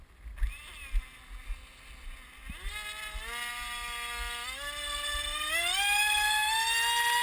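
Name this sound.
RC plane motor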